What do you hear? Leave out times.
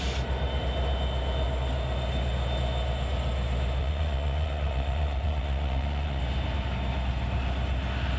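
Double-stack container cars rolling past, steel wheels running on the rails.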